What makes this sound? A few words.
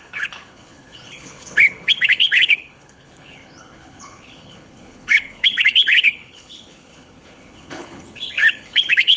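bulbul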